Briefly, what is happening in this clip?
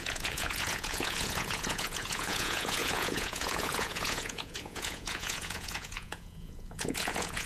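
Water sloshing inside crumpled plastic water bottles, with the thin plastic crinkling, close to the microphone: a quiet, dense stream of small splashes and crackles.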